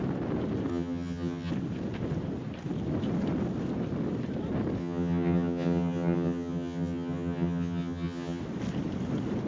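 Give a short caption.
Wind blowing across the camera microphone.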